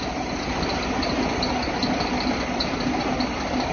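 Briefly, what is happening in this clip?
Scania tipper truck's diesel engine running steadily while the trailer's tipping body is raised hydraulically.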